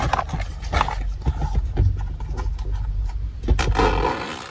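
Zipper on a small fabric shoulder bag being pulled closed, with irregular clicks and scratches of the bag being handled; a louder rustle of the fabric about four seconds in.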